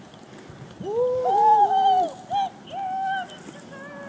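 A dog whining and yelping in high-pitched drawn-out cries, one long cry followed by two shorter ones, starting about a second in. It is the excited cry of a trailing dog that has just reached the person it was tracking.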